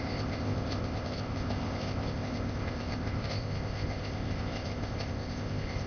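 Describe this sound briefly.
John Deere 4255 tractor's six-cylinder diesel running steadily, heard from inside the cab, while a John Deere 435 round baler behind it picks up and rolls hay.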